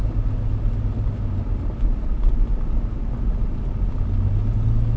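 Engine and road noise of a classic car heard from inside the cabin while driving: a steady low drone that eases a little about one and a half seconds in and strengthens again from about four and a half seconds in.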